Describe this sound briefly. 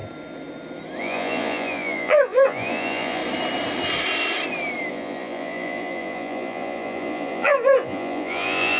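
Battery-powered handheld leaf blower whirring, its motor whine spinning up, holding and dying away several times as it is switched on and off in spurts. An Alaskan malamute puppy lets out several sharp barks and yips over it, the loudest sounds.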